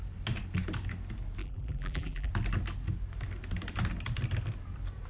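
Typing on a computer keyboard: a run of irregular keystrokes, with a louder click near the end, over a steady low hum.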